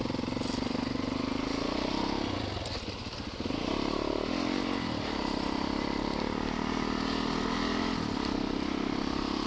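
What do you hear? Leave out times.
Yamaha YZ450FX's single-cylinder four-stroke engine being ridden, its revs rising and falling with the throttle.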